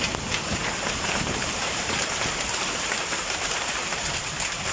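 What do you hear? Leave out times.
Hail falling steadily: a dense, even patter of hailstones striking paving tiles and foliage.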